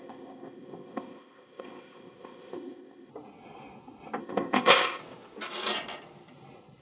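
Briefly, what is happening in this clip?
Clicks and clattering rattles of the Macintosh Color Classic's parts being handled as its logic board is taken out.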